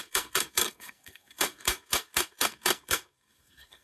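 Hard plastic shell of an Otterbox Defender case being rapped repeatedly: sharp knocks about four a second, a run of four, then after a pause a run of seven that stops about a second before the end.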